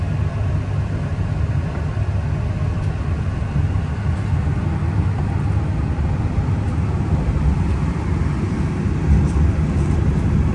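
Cabin noise of a limited express electric train pulling out of the station: a steady low rumble that grows a little louder as it gathers speed, with a few faint clicks near the end.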